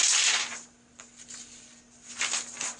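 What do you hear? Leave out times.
Sheets of paper rustling and sliding as they are handled and laid flat on a table.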